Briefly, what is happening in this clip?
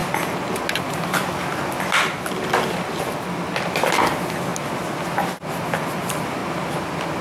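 Scattered light taps and clicks of a paintbrush working in a plastic watercolour paint tray and water cup, over quiet room tone.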